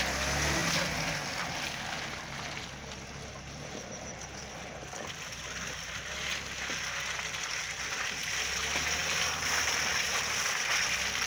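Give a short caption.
Lada Niva's four-cylinder engine revving up and down as the 4x4 drives through mud, with the Toyo Open Country A/T III tyres churning and splashing through puddles.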